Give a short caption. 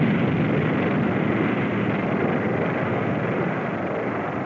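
Jet engines and JATO rocket bottles of a B-47 bomber on a rocket-assisted takeoff.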